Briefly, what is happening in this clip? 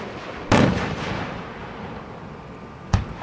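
Aerial firework shells bursting: about ten sharp booms at uneven intervals, each trailing off in a short echo, with smaller pops between them.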